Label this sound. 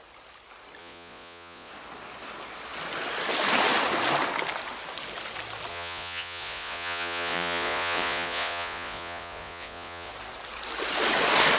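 ocean waves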